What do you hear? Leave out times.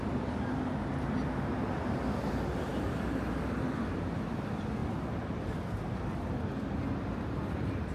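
City street traffic.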